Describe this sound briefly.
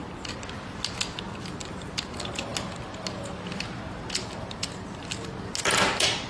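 Small scattered clicks of a screwdriver turning a screw out of a plastic camera ball head.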